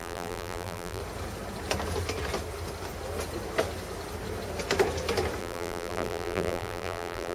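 Riding in a 15-inch gauge miniature railway carriage: a steady rumble of the coach wheels running on the track, with scattered sharp clicks as they pass over rail joints.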